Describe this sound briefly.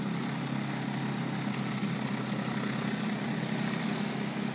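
A pressure washer's engine running steadily under load, with the hiss of high-pressure water from a round surface cleaner spraying across brick pavers.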